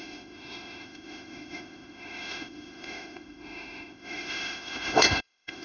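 Golf driver striking a teed ball: a brief swish of the club just before one sharp, loud crack of impact, about five seconds in, after a quiet address.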